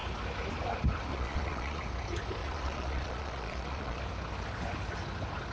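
Ikarus 280 articulated bus's diesel engine rumbling low and steady as the bus pulls in to the stop, with a single sharp thump about a second in.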